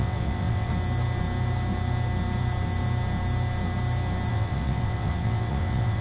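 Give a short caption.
Steady electrical hum with a faint regular pulsing in it and thin high whine tones above.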